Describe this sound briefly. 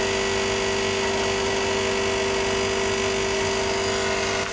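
A steady mechanical hum of constant pitch, like a small motor or fan running, over a noisy background. Its loudness drops and returns a few times.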